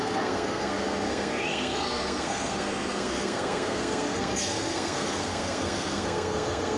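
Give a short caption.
Steady machinery noise from a Weeke Venture CNC machining center running, a constant hum with a held tone.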